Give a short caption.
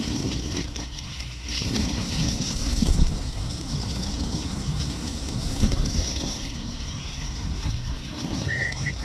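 Garden hose spraying water over a boat hull, trailer and outboard motor: a steady hiss of spray with water splashing off the boat onto the grass.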